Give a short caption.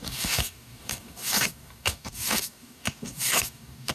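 Thin cardstock code cards being flipped and slid against one another in the hands, one after another.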